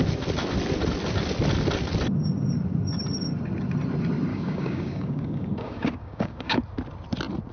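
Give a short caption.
E-bike riding over a grassy track.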